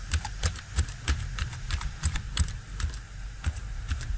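Computer keyboard keys pressed one after another, about three keystrokes a second, as a string of digits is typed.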